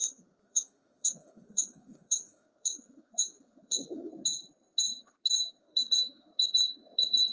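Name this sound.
beep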